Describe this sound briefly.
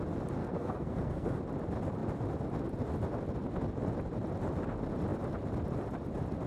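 Strong blizzard wind blasting against the microphone: a loud, steady rush of noise.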